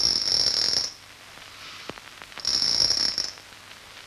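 Night insects trilling in two high, buzzy bursts of about a second each, the second coming about two and a half seconds after the first, with faint clicks in the lull between them.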